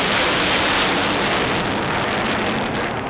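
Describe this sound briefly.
Jet engines of three fighter jets flying low overhead in formation.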